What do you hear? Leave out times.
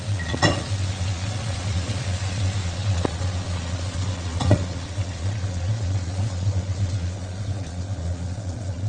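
Chicken frying in a pan with a steady sizzle, while a fork beats eggs in a bowl.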